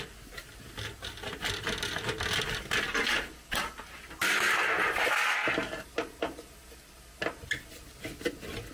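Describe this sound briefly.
Sheet-metal furnace door panel being pulled off and set aside: scattered clicks and knocks of metal being handled.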